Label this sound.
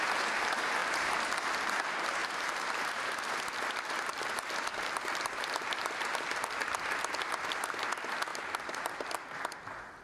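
audience applause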